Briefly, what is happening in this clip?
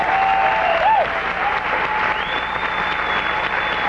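Audience applauding steadily, with long held high-pitched calls riding over the clapping.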